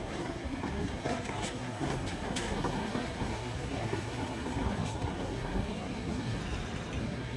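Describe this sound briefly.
Tosaden streetcar 202 pulling away and running past close by. Its wheels and motors rumble on the rails.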